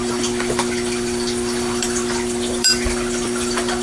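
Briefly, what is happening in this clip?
A spoon clicking against a plastic ice cream cup.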